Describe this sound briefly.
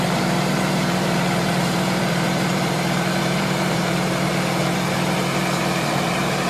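Tractor engine running steadily at a constant pitch as it pulls a rear-mounted rotary tiller through soil.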